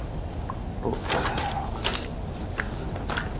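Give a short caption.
A pause in speech: steady room hum with a few short rustles and clicks scattered through it.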